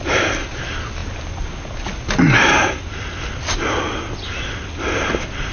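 A mountain biker breathing hard while riding, with heavy breaths about every second and a half. One louder breath, about two seconds in, is voiced and drops in pitch like a grunt.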